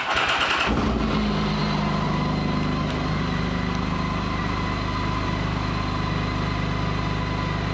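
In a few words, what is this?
motorcycle engine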